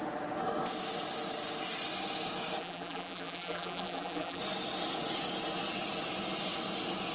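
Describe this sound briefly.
Plasma cutter torch cutting through steel channel.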